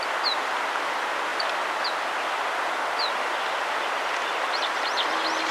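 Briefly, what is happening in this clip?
Small finches giving short, high chirping calls, scattered and in little clusters, over a steady background hiss.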